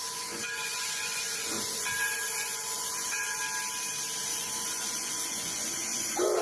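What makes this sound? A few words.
steam locomotive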